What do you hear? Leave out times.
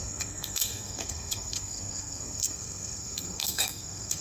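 Steady high chirring of night insects.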